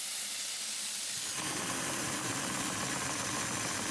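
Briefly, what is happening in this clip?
Steam hissing from a small model vertical boiler setup, swelling louder in three surges.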